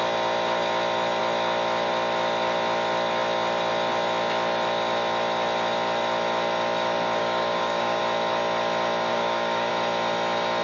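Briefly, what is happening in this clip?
Dyna Myte 1007 CNC mill running through a program, its motors giving a loud, steady whine made of several tones.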